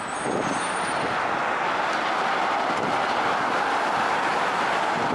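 Street traffic: engine and tyre noise from vehicles, with a car passing close by. The noise rises over the first second, then holds steady.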